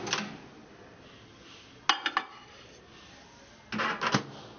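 Onida microwave oven's door handle and latch being worked by hand: a few sharp clicks near the start and about two seconds in, then a louder clatter about four seconds in.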